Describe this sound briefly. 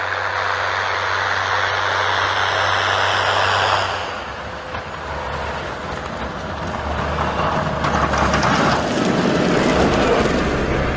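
Tractor engine running while it plows and throws snow, a steady hum under a rushing hiss that slowly grows louder.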